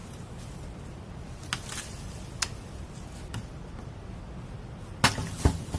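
Dry dead branches cracking and snapping as they are handled and broken: a handful of sharp cracks spread over several seconds, the loudest around five seconds in.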